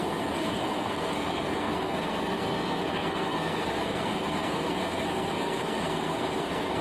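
Paddy thresher driven off a Mahindra tractor's PTO shaft, running steadily under load as rice straw is fed into its drum. The sound is a loud, continuous mechanical rattle and hum.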